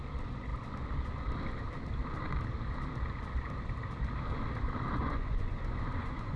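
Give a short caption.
Small stream running over rocks close by, a steady rush of water.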